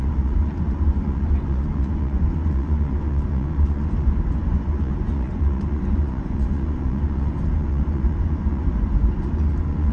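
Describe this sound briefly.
Cabin noise inside a Boeing 737-800: a steady, loud low rumble of its CFM56 turbofan engines and airflow, with a faint steady whine above it.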